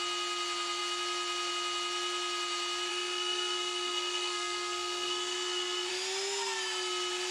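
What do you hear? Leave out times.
A VEVOR magnetic drill's electric motor, after a few light clicks from handling, spins up to a steady high whine.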